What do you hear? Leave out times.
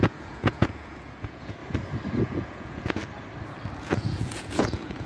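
Steady city traffic noise from surrounding streets, broken by several sharp clicks and knocks.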